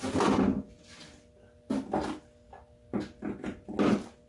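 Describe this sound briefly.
Chisels being lifted off the hooks of a tool pegboard: a string of irregular clatters and knocks as the hanging tools are handled.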